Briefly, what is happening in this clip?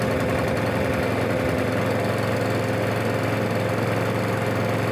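Hyundai petrol lawnmower engine being started on its repaired recoil starter.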